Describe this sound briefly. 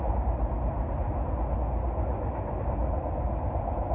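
Loaded pipe freight train's cars rolling past at a distance, a steady rumble without distinct clicks or horn.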